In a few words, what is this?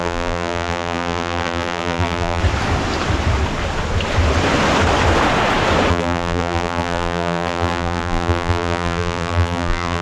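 waves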